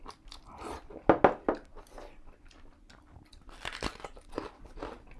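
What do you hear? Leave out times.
Close-up eating sounds: crunching and chewing of firm, crunchy food such as cold-dressed beef tripe shreds, with small clicks of chopsticks against bowls.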